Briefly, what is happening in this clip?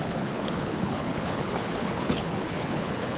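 Steady, even hiss of rain and rain-fed runoff water rushing over rocks, with a couple of faint ticks.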